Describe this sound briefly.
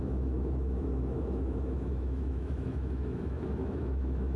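Cabin noise of a De Havilland Canada Dash 8-400's Pratt & Whitney PW150A turboprops at taxi power: a steady propeller drone with a deep hum underneath, heard from inside the cabin.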